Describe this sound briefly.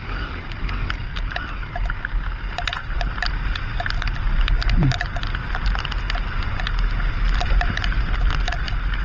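Raindrops ticking sharply and irregularly on a helmet-mounted camera over a steady hiss of tyre spray, as a motorcycle rides through standing water on a rain-soaked street.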